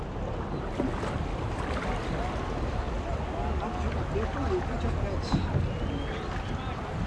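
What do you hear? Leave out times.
Six-person outrigger canoe under way: paddles dipping and pulling through the water with splashes, water rushing along the hull, and occasional sharp knocks. Wind buffets the microphone.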